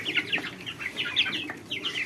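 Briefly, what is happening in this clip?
Young ducks and chickens feeding together: many quick, high peeps in rapid runs, with low clucking underneath.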